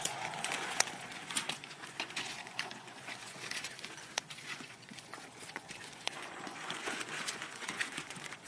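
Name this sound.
goat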